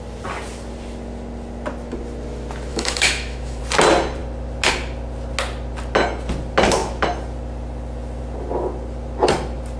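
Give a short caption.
Irregular metal blows of a hammer and pry bar working at the old wood-and-fiberglass hatch coaming, about twenty strikes with uneven gaps.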